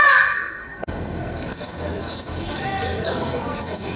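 An imitated goose honk dies away at the start. From about one and a half seconds in comes a run of short, very high squeaks: a hunter's call imitating a striped field mouse, the prey voice used to lure predators.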